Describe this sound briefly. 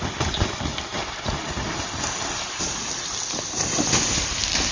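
Wind rumbling on the microphone over a smouldering wood fire.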